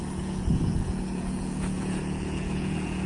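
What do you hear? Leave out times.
Motorcycle engine running at a steady pitch, slowly growing louder as it approaches.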